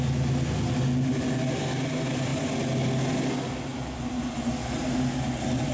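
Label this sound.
V8 engine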